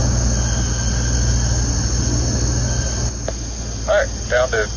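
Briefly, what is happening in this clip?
Crickets chirring steadily on a summer evening, over the low drone of a single-engine Cessna 177B Cardinal that has just flown over.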